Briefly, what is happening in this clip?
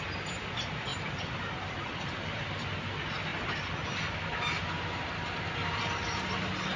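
Kobelco long-reach excavator's diesel engine running steadily under hydraulic load as the machine slews and raises its boom, with a few faint knocks.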